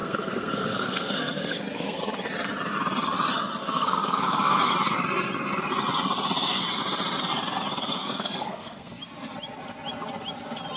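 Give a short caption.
Brass pressure blowtorch roaring steadily.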